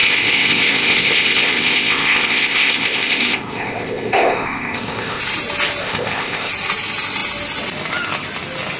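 Stick (arc) welding on steel beams: the crackling sizzle of the welding arc, which breaks off a little under three and a half seconds in. A sharp metallic clink rings out about half a second later, and then the crackling arc starts again.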